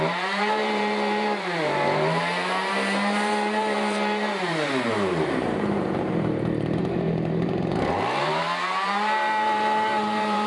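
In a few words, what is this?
generator engine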